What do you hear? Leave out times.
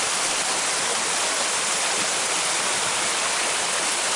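Running water of the Valmolina torrent flowing over stones, a steady rushing noise that grows slowly louder.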